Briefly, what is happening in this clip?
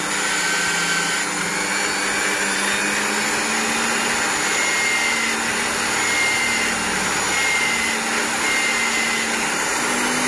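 Homemade chainsaw-chain grinder, a converted electric aluminium-cutting saw with a grinding stone, running and sharpening a chainsaw cutter tooth.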